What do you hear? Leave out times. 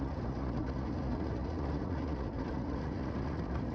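New Holland forage chopper running under load behind a tractor, cutting grass and blowing the chopped grass out its spout into the wagon. The tractor engine and the chopper's cutterhead and blower make a loud, steady, even noise.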